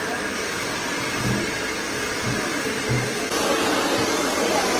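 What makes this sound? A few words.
hair dryer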